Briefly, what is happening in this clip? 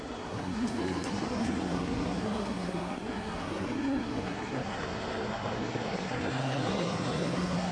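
CAF light rail train rolling through a grade crossing, its wheels running on the rails, while the crossing bells ring in steady tones.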